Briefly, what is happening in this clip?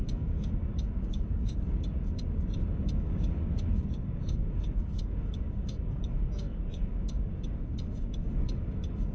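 Strong gusty wind buffeting a parked car, heard from inside the cabin as a steady low rumble.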